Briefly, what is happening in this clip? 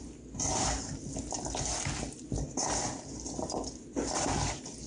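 Hands squishing and tossing seasoned raw chicken pieces and vegetables in a stainless steel bowl.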